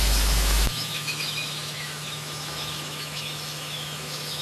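A low hum that cuts off suddenly about half a second in, leaving very faint distant chirps of small birds scattered over a quiet outdoor background.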